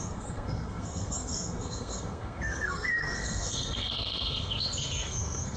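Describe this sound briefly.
Wild birds calling in the surrounding trees.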